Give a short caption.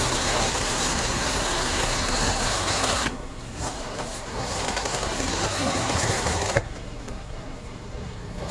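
Shera 20U93 industrial zigzag sewing machine stitching a zigzag seam through cloth, test-running after its shuttle timing was reset.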